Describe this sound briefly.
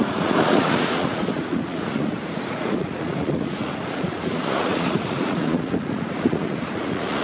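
Rough sea waves surging and washing, with wind blowing.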